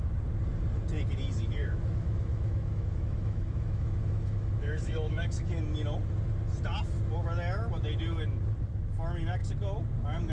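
Steady in-cabin drone of a 1981 Camaro Z28's swapped LQ4 6.0 V8 cruising at constant revs, with a man talking over it at times.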